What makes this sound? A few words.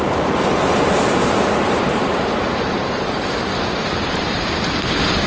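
noise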